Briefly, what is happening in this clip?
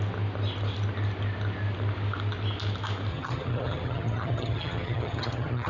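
Close-up eating sounds: a hand mixing and squishing rice and dal on a steel plate, and chewing with many small wet mouth clicks, a couple of them louder. A steady low hum runs underneath.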